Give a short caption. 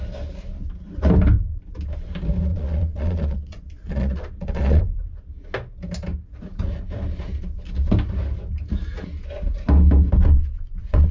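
Knocks, clunks and rattles of hoses and fittings being handled.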